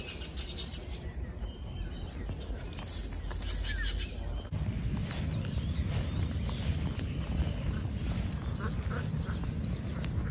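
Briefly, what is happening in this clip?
Outdoor ambience: a steady low rumble with birds chirping.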